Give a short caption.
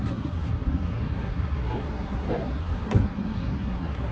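Car door latch clicks open and a steady low outdoor rumble floods in.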